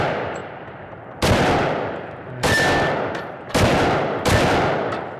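FK BRNO PSD pistol firing six shots of high-velocity 7.5 FK ammunition at an uneven pace, about one a second. Each loud crack is followed by a long echo that dies away.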